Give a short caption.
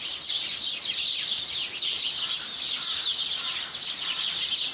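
A dense chorus of small songbirds chirping and twittering, with many quick, high chirps overlapping without a break.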